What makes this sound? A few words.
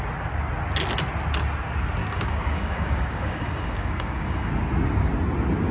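tint film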